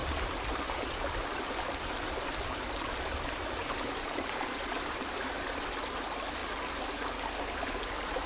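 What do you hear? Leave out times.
Steady, even rush of running water over a rocky shore.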